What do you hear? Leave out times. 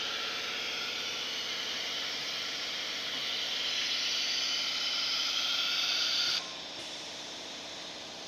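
OMNI 2040ATC CNC router running.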